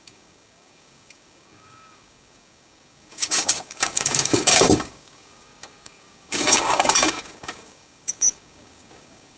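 Small tools being handled on a workbench: two bursts of clicking and rattling about three seconds apart, then a quick double click.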